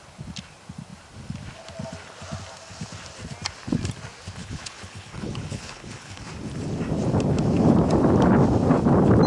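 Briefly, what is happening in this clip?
A horse galloping on grass, its hoofbeats drumming in a steady rhythm.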